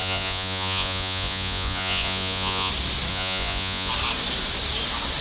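A flock of flamingos honking: short, goose-like calls scattered throughout, over a steady hiss.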